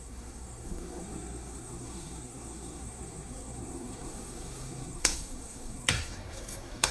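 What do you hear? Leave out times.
Steady low background hum and a faint high whine.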